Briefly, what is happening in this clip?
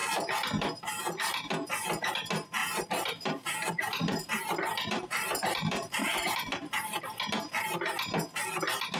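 Steady, rapid metallic clicking and clatter from a hand-operated rope-cutting test rig, its weighted carriage drawing a CPM 15V laminated knife blade through rope stroke after stroke.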